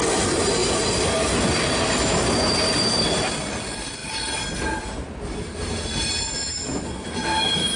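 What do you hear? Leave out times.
An FS E656 electric locomotive and its train of coaches roll slowly past, with a steady rumble of wheels on rail and wheels squealing in several high-pitched tones.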